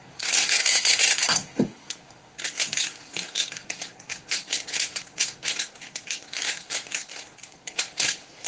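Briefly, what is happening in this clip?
Rubik's cube being turned at speed: dense, rapid plastic clicking and clattering of the layers in quick clusters.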